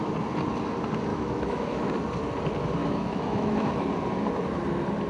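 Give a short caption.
Outboard motor of a Formula V racing powerboat running at speed, a steady drone, with low wind rumble on the microphone.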